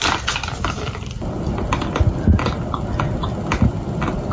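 Foil wrapper crinkling as a chocolate is unwrapped, then soft chewing with a few faint clicks.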